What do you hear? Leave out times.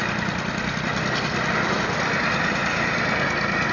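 Small stationary engine on a tripod piling rig running steadily at a constant speed, with no hammer blows standing out.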